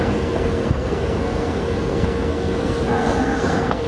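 Room tone: steady background hiss with a faint steady hum, and one faint tap about a second in.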